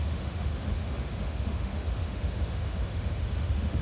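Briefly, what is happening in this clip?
Freight train of autorack cars rolling past, a steady rumble of wheels on rail.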